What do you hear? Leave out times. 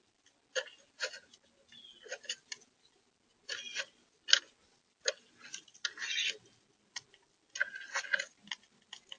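A squirrel chewing food right at the microphone.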